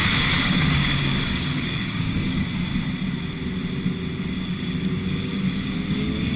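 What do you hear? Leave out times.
Lotus Elise S1 111S with a four-cylinder Rover K-series engine driving hard, its engine note rising and falling with throttle and gear changes.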